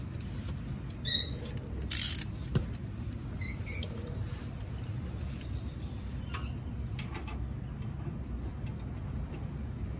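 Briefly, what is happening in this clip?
Intermittent clicks and metal clinks of a socket ratchet snugging the nuts onto the carriage bolts that clamp an air-spring bracket to a truck's leaf-spring pack.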